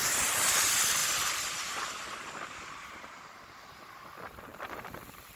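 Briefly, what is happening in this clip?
Twin-engine jet airliner passing low overhead on final approach to land.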